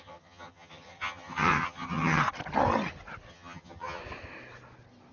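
Dogs play-fighting, growling in rough bursts that are loudest about one and a half to three seconds in, with a shorter burst a second later.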